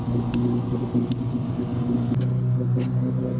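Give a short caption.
Boat motor running steadily with an even hum.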